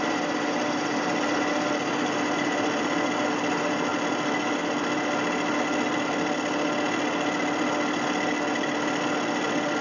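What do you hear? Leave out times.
Metal lathe running steadily with the backing plate spinning on the spindle while its taper is machined: a constant mechanical whirr with a steady whine, unchanging throughout.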